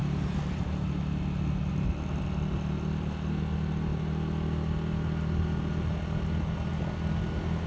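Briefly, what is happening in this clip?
Honda motorcycle engine running steadily at cruising speed, heard from the rider's seat with road and wind noise.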